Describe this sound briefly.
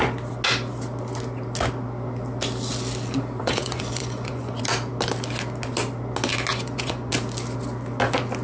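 Oracle cards being gathered up and handled.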